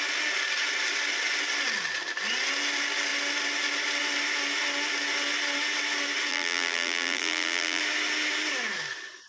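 Electric countertop blender running on a wet mix of ginger, lemongrass, garlic, oil and water: a run of about two seconds, a brief stop, then a longer run of about six seconds that winds down with a falling whine. A short click follows near the end.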